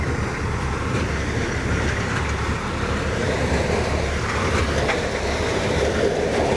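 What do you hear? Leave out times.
Tractor engine running at a steady speed, driving a maize sheller whose steady mechanical noise runs over the engine's low, even drone.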